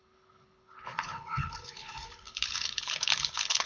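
A toddler's high-pitched squealing and shrieking, starting about a second in and growing louder and harsher near the end.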